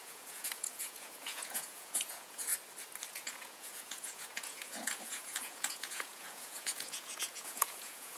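Bearded Collie puppies scuffling and play-fighting on a blanket: rapid, irregular clicks and taps of paws and claws, with a brief small puppy grunt or growl about four and a half seconds in.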